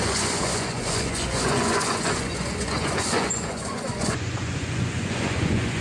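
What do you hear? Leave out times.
Steady outdoor street noise, a rumbling hiss of traffic and wind, with faint voices.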